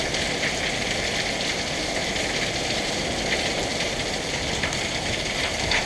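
Heavy rain falling steadily on garden trees and ground, with a few sharper drop ticks.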